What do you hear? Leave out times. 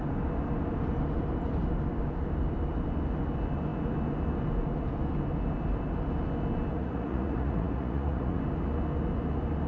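Airbus A320-200 cabin noise heard at a window seat beside the wing-mounted engine during the climb.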